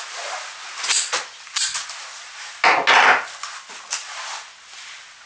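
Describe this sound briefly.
Objects being handled: a string of irregular short knocks and clinks mixed with rustling scrapes.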